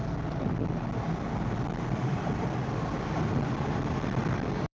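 Steady road and traffic noise heard inside a moving car on a highway, with a semi truck running close alongside. The noise cuts off suddenly near the end.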